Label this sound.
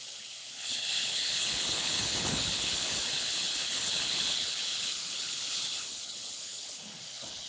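steam locomotive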